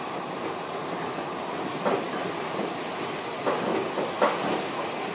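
Japanese commuter train car running, heard from inside: a steady rumble with sharp wheel clacks over the rail joints a few times.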